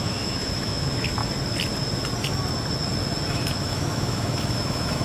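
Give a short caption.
Steady high-pitched insect drone from the forest, with a fainter higher tone above it. Scattered brief chirps and clicks come over it.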